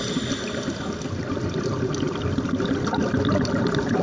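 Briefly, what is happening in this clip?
Underwater sound of a scuba diver breathing.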